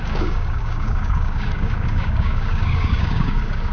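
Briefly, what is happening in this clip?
Skiff's outboard motor idling with a steady low rumble, under a haze of water and air noise.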